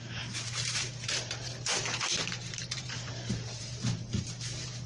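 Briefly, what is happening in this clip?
Rose leaves being stripped and snapped off the stems by hand.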